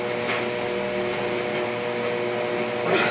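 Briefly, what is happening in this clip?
Steady machine hum and hiss, with a few short knocks.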